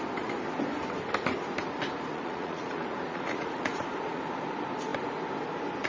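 Electric hair clippers running steadily, with a scattering of short sharp clicks.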